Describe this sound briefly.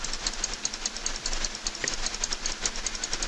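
Computer mouse clicking rapidly and steadily as stitch points are placed one by one in embroidery digitizing software.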